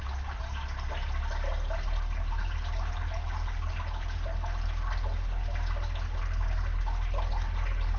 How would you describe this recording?
soundscape from the edge of old soviet dam